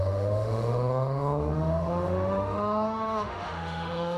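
A motor vehicle's engine accelerating: its pitch climbs steadily for about three seconds, then drops and levels off.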